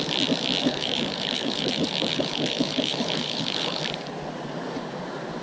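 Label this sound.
fishing reel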